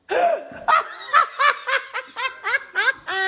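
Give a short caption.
A man laughing hard.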